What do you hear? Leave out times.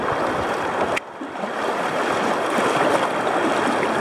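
Shallow river rapids rushing and splashing around a kayak running through them.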